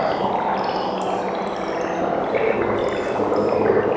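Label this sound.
crowd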